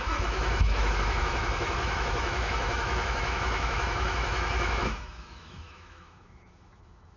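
BMW N55 turbocharged inline-six engine cranking on its starter for about five seconds, trying to fire but not catching, then cutting off: a crank-no-start, with no fuel pump heard beforehand.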